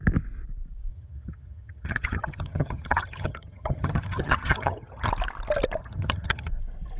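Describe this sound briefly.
Water splashing and sloshing as a hooked largemouth bass thrashes at the surface beside a boat's hull while it is played in and lipped by hand.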